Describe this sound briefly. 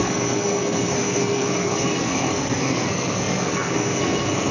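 Snack pellet extrusion and forming line running: a loud, steady machinery drone with several constant motor whines that hold throughout.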